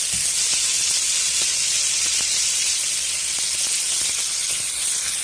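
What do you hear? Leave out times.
Masala-coated whole fish shallow-frying in oil on a flat iron pan (tawa): a steady sizzle.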